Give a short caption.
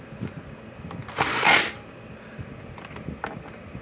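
Workbench handling of a red plastic fence charger case as its screws are put back in: small scattered clicks and knocks.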